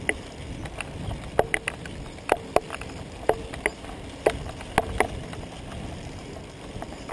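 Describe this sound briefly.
Wheels rolling down a bumpy asphalt road: a steady low rolling noise broken by many sharp clacks and rattles at irregular intervals, some in quick bursts, as the wheels hit cracks and bumps.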